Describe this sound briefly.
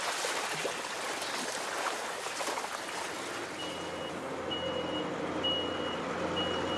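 Water splashing and sloshing with scattered knocks as a caught shark is dragged out of the water onto the concrete quay edge.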